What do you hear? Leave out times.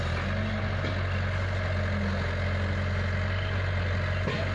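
Diesel engines of a green Eicher tractor and a Kato HD250 tracked excavator running steadily side by side while the excavator loads soil into the tractor's trailer.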